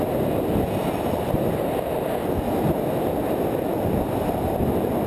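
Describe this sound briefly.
Strong wind rushing over the action camera's microphone as a tandem paraglider flies through steep banked turns, a dense, steady, low rush, with a few faint brief voice sounds above it.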